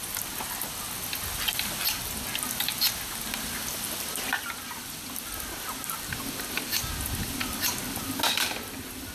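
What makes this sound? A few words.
hose spray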